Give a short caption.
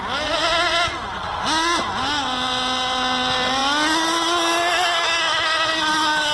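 Small engine of a GS Racing Vision radio-controlled car, revving up and down over and over as it is driven, with brief drops to a lower pitch between runs.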